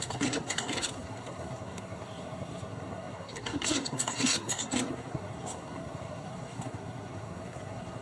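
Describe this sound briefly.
Small diesel irrigation pump set.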